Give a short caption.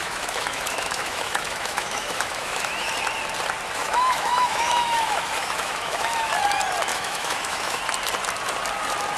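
Large concert crowd applauding and cheering, with individual shouts and screams rising above the clapping now and then.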